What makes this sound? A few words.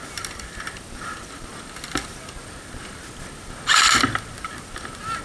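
airsoft gun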